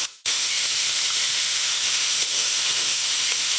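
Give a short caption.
Small whole parshe fish (gold-spot mullet) deep-frying in mustard oil in a steel wok: a steady dense sizzle, with scattered clicks and scrapes as the fish are stirred.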